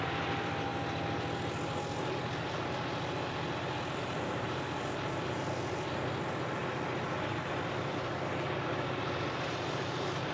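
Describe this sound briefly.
John Deere 5405 tractor's modified turbo diesel engine running steadily under heavy load, pulling ploughs through hard ground with the tyres slipping. A steady high whine sits above the engine note.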